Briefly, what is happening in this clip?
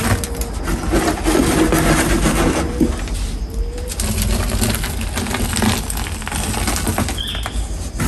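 Dry wood ash being handled and pressed by hand into the insulating gap of a clay furnace, with soft crunching and rustling.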